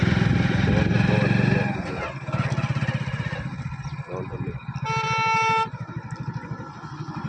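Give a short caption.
Motorcycle engine running steadily under road and wind noise.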